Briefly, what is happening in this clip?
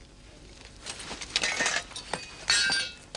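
Small metal trinkets clinking and rattling in two short spells as they are rummaged through by hand.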